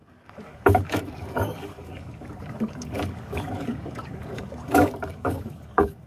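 Irregular knocks and rustling from handling a freshly speared barracuda and its line in a small wooden boat, over a steady background of wind and water.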